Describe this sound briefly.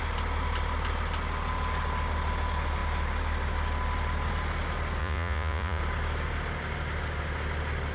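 Semi truck's diesel engine running near idle as the tractor slowly pulls a heavy lowboy trailer forward, a steady low rumble with a thin whine on top.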